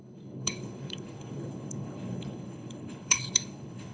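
Metal spoon mixing a bean chaat in a ceramic bowl: a steady low stirring noise, with a sharp clink of spoon on dish about a second in and two more close together near the end.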